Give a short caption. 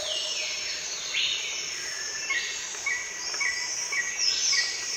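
Jungle ambience: a steady high insect drone under repeated bird calls, short downward-sweeping notes and runs of quick chirps.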